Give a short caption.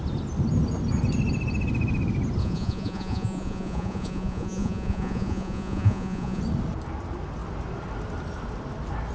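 Birds calling.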